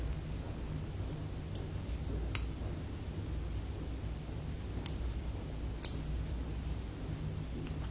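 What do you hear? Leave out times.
Small parts of a miniature alloy toy pistol clicking as they are handled and fitted together.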